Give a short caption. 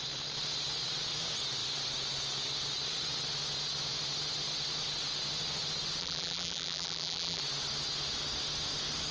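UDI U818A-1 quadcopter's motors and propellers running in flight, heard up close through its onboard camera: a loud, steady high-pitched whine over a lower buzz, wavering slightly in pitch as the drone manoeuvres.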